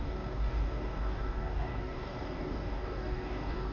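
Brussels Metro train slowing to a stop at an underground platform: a steady low rumble with a faint steady hum from the train's equipment.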